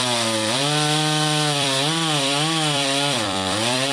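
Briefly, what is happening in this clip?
Husqvarna 555 two-stroke chainsaw idling steadily.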